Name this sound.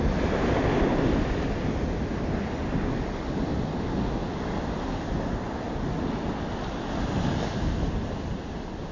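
ocean surf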